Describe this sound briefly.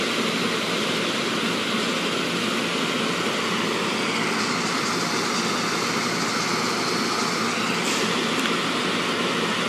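Steady hum and hiss of a stopped SEPTA push-pull commuter train standing on the track, its onboard equipment running.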